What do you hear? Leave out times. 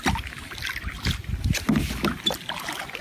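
Kayak paddle working in the water: irregular splashes and knocks of the paddle against the plastic hull.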